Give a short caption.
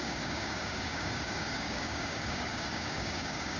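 A wide waterfall pouring over a rock ledge: a steady, even rush of falling water.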